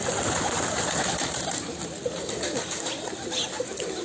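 Flock of domestic pigeons cooing, many short overlapping calls, with light scattered clicks as they peck at a feeding trough.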